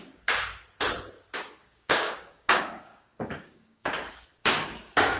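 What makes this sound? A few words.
footsteps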